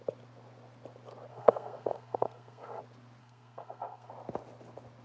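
Handling noise at a workbench: scattered light clicks and knocks, several close together about two seconds in and a few more near the end, with rubbing and shuffling between them, over a steady low hum.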